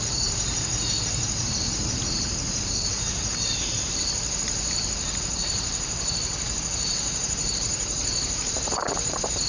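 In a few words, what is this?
insects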